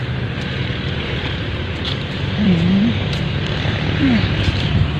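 Motorcycle engine running with a steady low drone, getting a little stronger near the end as it comes closer, with faint voices.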